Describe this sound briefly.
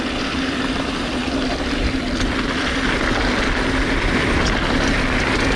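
A mountain bike descending a dirt bike-park trail: wind rushes over the microphone and the tyres run over dirt, with scattered clicks and clatters from bumps.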